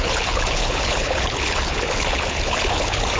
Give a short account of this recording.
The Loing river flowing early on the morning.